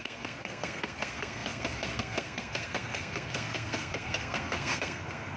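Rapid, evenly spaced knocking, about four to five sharp knocks a second, over a steady rumble. It starts and stops abruptly.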